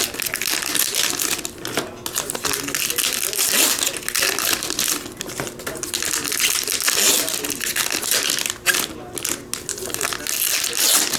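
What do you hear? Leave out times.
Foil trading-card pack wrappers crinkling and tearing as packs are ripped open one after another, in spells of rustling with short pauses between them.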